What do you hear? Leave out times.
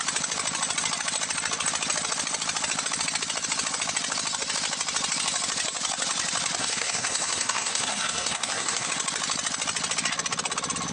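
Homemade engine-driven circular sawmill running, its large blade ripping a durian beam lengthwise into boards. The dense machine noise goes on throughout.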